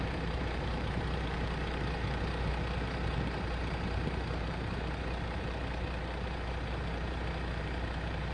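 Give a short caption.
MAN truck's diesel engine idling steadily.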